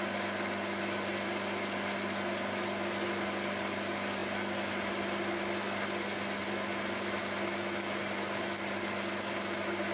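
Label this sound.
lathe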